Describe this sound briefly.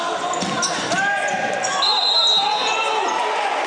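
Futsal ball being kicked and bouncing on a wooden indoor court, in a steady run of sharp knocks, with players' and spectators' shouts echoing around a large sports hall.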